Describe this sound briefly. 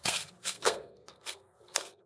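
Long-handled lever rivet gun worked stroke by stroke to set a closed-end aluminum blind rivet in an aluminum boat hull.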